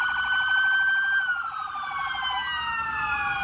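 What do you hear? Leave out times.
Sirens of a convoy of police and military vehicles, several wailing at once with their rising and falling sweeps overlapping.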